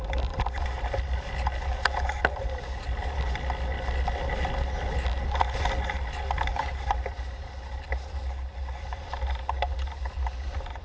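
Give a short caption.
Bicycle riding fast along a dirt forest trail: a steady low rumble of tyres and air on the microphone, with scattered rattling clicks as the bike goes over bumps.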